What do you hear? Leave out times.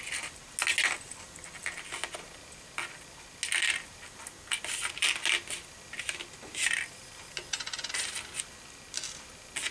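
Light metallic clicks and clinks of a small wire fishing rig, its wire arms, clips and spinner blade knocking together as it is handled and fastened by hand. The clicks come at irregular intervals, with a few sharper clinks.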